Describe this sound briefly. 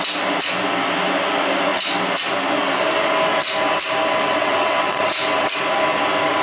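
Motor-room sound of a 1970s Express Lifts two-speed lift on a run down to the ground floor.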